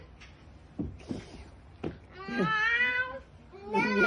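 A young girl imitating a cat: one drawn-out meow, rising then held, about two and a half seconds in, after two soft knocks.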